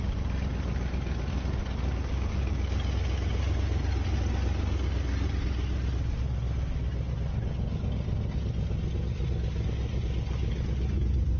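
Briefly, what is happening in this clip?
Old Ford pickup plow truck's engine running at a steady idle.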